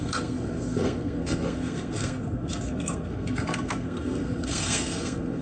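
Scattered small crunches and clicks of someone biting and chewing a jalapeño stuffed with cream cheese and Takis chips, over a low steady hum, with a brief rustle about four and a half seconds in.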